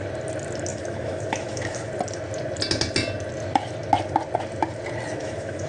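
Metal spoon scraping ghee out of a tin and clinking against the tin and an enamelled cast-iron pan: a run of scraping clicks about two and a half seconds in, then several sharp taps a little later. Under it, a steady faint sizzle of fat melting in the hot pan.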